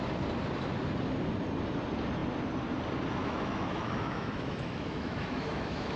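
Steady street traffic noise heard from a moving bicycle, with a large tractor-trailer truck running close alongside.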